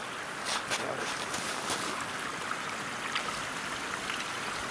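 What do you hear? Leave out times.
Steady rush of running water at a beaver dam, with a few light clicks and knocks over it from a pole probing the water.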